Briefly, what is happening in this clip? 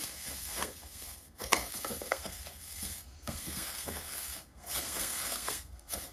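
Hands rustling and handling cardboard and product packaging, with a few sharp clicks.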